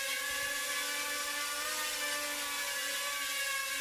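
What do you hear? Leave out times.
DJI Tello mini quadcopter flying, its small motors and propellers giving a steady whine made of several stacked tones that waver slightly in pitch.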